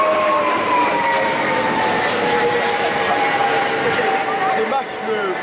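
Jet engines of a large twin-engine aircraft flying overhead: loud jet noise with a whine that falls steadily in pitch as it passes.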